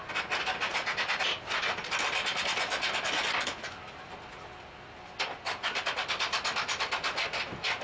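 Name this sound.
ratchet wrench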